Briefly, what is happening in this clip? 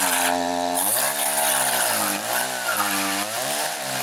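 Homelite two-stroke gas chainsaw cutting through a branch in two bursts.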